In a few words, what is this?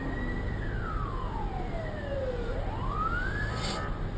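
siren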